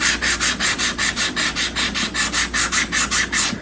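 Sanding stick with sandpaper rubbed quickly back and forth along the edge of a wooden rat trap, about six even strokes a second, stopping shortly before the end. It is smoothing off the rough, splintery edge of the trap's wood.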